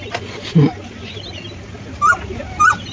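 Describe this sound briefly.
A bird chirping.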